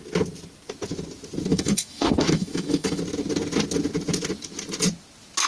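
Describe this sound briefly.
Light rustling and scattered small clicks from a gloved hand handling a refrigerator compressor's wires and connectors, with a few sharper clicks among them.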